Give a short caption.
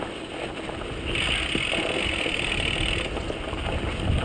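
Mountain bike descending a dirt singletrack: the rear hub's freewheel ratchet buzzes in stretches while coasting, cutting in and out as the rider pedals, over tyre and wind rumble.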